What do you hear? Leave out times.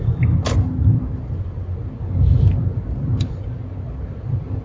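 Car interior road noise: a steady low rumble of engine and tyres while driving, with a handful of short sharp clicks or knocks at irregular moments.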